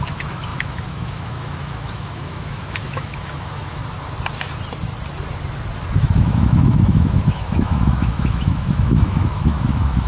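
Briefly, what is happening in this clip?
Insects chirping in a steady, evenly pulsing trill, with low sloshing and splashing of muddy water as someone wades and grabs fish by hand.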